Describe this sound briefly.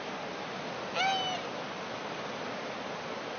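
Domestic goose of the knob-billed swan-goose type honking on the water.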